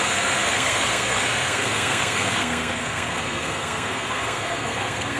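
Steady rain falling on the street, an even hiss, which drops a little in level about two and a half seconds in.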